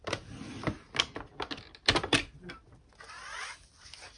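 Paper trimmer's scoring blade run along its rail to score card stock: a run of sharp, irregular clicks and scrapes. A little past three seconds a soft swish as the card stock is slid across the board.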